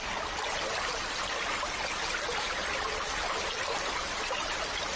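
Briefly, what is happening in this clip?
Fast-flowing river rushing through a narrow rocky channel: a steady, even rush of whitewater, mostly hiss with little low rumble.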